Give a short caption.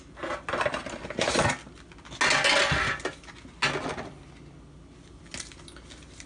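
Pokémon card tin and its clear plastic blister insert being handled: scattered clicks and light clatters, with short rustling bursts of plastic.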